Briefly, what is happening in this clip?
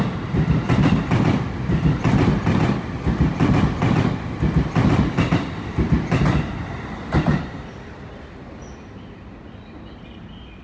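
E257 series train passing through the station without stopping, its wheels clicking over the rail joints in a steady rhythm over a rumble.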